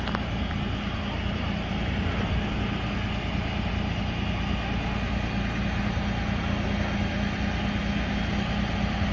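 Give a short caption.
Flatbed tow truck's engine idling, a steady low drone.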